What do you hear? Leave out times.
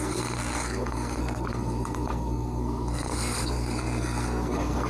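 Close-miked eating: chewing fried duck picked off the bone by hand, with scattered small clicks and clinks against a plate. A steady low hum runs underneath.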